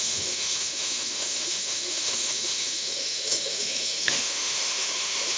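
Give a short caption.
Kitchen tap running water into a stainless steel mesh strainer of moong dal, a steady rush of water as a hand rubs and swishes the washed lentils.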